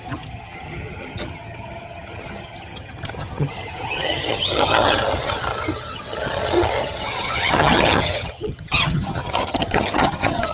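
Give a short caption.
Radio-controlled rock crawler's small electric motor whining as it climbs, with indistinct voices in the background.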